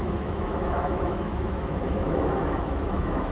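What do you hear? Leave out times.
Steady hum of an idling car engine.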